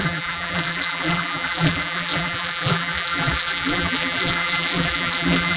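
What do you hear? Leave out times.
Baldwin 59 class steam locomotive 5917 drifting slowly toward and past the listener, hissing steam with a thin steady high note.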